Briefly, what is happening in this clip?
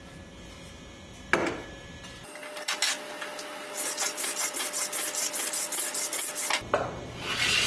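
Restored antique hand plane cutting shavings from a board held in a vise: first a quick run of short rasping strokes.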